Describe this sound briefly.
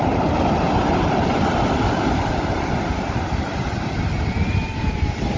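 Rough sea surf.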